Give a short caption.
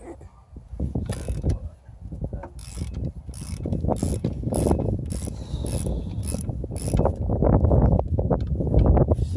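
Hand ratchet wrench clicking in quick runs as a 15/16-inch bolt on the front suspension is turned, over a heavy low rumble.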